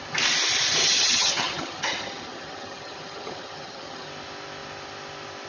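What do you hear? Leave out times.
Automatic cable-tie tying machine binding nylon ties around a motor stator's coil.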